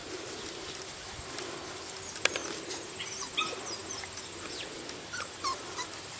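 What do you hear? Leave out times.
Four-week-old Siberian Husky puppies giving faint, scattered whimpers and squeaks, with sharp clicks and knocks here and there.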